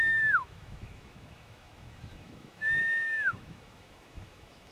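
Two human whistles, each a held high note that falls off in pitch at the end, about three seconds apart: a hunter whistling to get bedded fallow deer to stand up.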